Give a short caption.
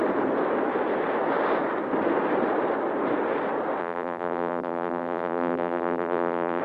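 Wind rushing over the onboard camera's microphone of an RC glider in flight: a steady rough rush of air with a faint steady tone under it.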